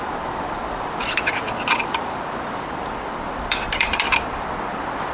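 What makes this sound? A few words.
cooking utensils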